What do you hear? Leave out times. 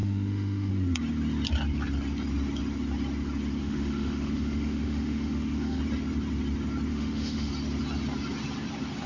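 Car engine and tyres on wet pavement, heard from inside the cabin while driving.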